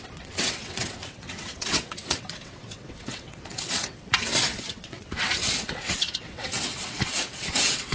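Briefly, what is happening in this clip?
Aluminium foil crinkling and rustling in bursts as it is unrolled, spread out and folded around a pile of food, with quieter pauses between.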